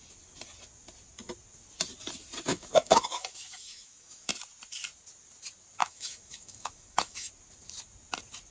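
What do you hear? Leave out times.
Small plastic case handled close up.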